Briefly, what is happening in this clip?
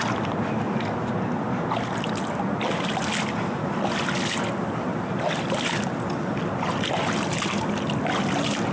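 Pool water splashing and sloshing in repeated short bursts as a Golden Retriever paws and snaps at the surface from the pool edge.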